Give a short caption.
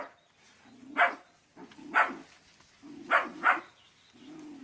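A group of young hunting-dog puppies barking at a water buffalo.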